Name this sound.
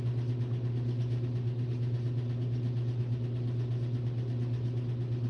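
washing machine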